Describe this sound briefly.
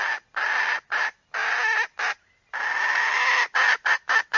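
Recorded rooster calls played as a wild-cock hunting lure: a short rising call.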